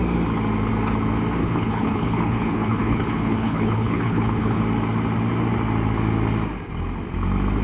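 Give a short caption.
JCB 3DX backhoe loader's diesel engine working under load, held at high revs for long stretches.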